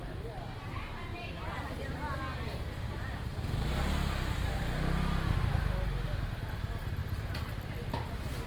Nanzhu Rd., Luzhu Dist. - Traditional market blocks
Walking in the traditional market, traffic sound, Traditional market blocks